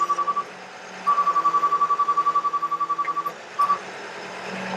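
Rapid, high-pitched beeping from the bucket truck's outrigger motion alarm as the outriggers are lowered, over a lower hum. It stops briefly just after the start, runs again for about two seconds, then gives one short blip. Near the end a steady low hum takes over.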